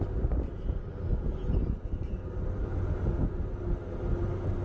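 Boat motor running steadily under way, a constant low drone, with wind buffeting the microphone.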